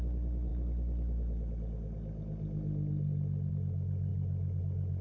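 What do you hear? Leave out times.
2016 Ford Mustang's 3.7 L Cyclone V6 with Flowmaster Outlaw mufflers and an X-pipe, idling just after start-up.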